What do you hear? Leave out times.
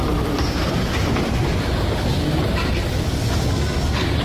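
Passenger train running on rails: a steady low rumble with scattered clicks from the wheels on the track.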